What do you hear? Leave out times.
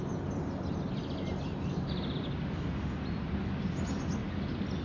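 Outdoor ambience.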